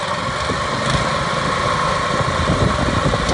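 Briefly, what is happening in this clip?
Lumag MD-300R mini dumper's small petrol engine running steadily while the machine drives, its pitch and level shifting a little over time. A few sharp clicks come through.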